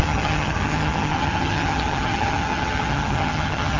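Case compact track loader's diesel engine running steadily, without revving.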